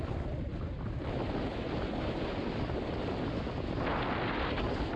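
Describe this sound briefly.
Wind buffeting the microphone of a GoPro Hero 7 Black action camera on a moving mountain bike: a loud, rushing noise that rises and falls, with a few brief dips.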